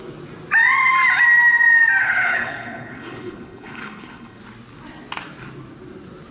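A rooster crowing once, about half a second in: one loud call that holds its pitch for over a second, then falls away.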